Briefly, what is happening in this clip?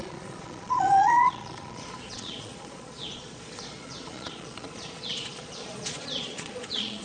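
Wild animal calls.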